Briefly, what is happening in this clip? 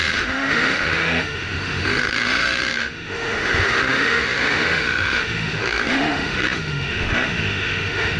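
KTM 250 dirt bike engine being ridden hard, its pitch climbing and dropping again and again with throttle and gear changes.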